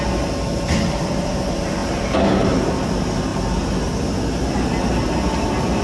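Steady background noise of a factory shed, with a light click about half a second in and a louder knock about two seconds in that rings briefly.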